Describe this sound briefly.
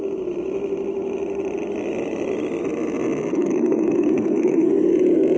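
Electric motors and gear trains of RC scale crawler trucks whining steadily as they drive.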